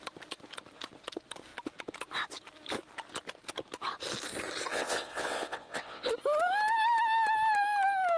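Wet, rapid mouth clicks of chewing and lip-smacking while cooked fish is eaten by hand, with a brief hiss of sucking partway through. About six and a half seconds in, a child starts a long high-pitched hum through closed lips that rises and then slowly falls.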